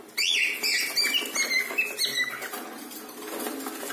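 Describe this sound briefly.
Cockatiels chirping: bursts of quick, high chirps with short pauses between.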